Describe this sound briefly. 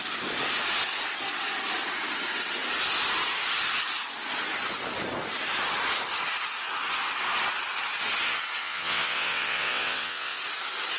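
Steam locomotive LNER Peppercorn A1 Pacific No. 60163 Tornado blowing steam from its open cylinder drain cocks as it starts away: a loud, continuous hiss that surges and eases.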